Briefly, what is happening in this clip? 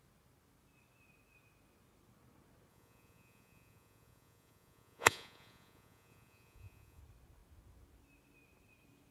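A golf club striking the ball on a tee shot.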